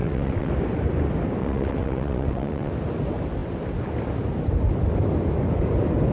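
Ocean surf breaking offshore and washing over the shallows: a steady rushing wash that swells a little louder about four and a half seconds in.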